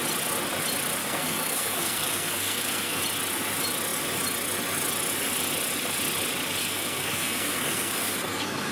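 Homemade drum sander running steadily: an electric drill motor spins a sanding drum while a pine board's edge is pressed against it, giving a constant motor hum with the rasp of abrasive on wood. The high hiss drops away near the end.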